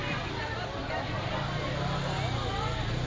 Walking in the traditional market, lunar New Year, traffic sound
Binaural recordings, Sony PCM D100+ Soundman OKM II
Dalin Township, Chiayi County, Taiwan, 15 February, 10:21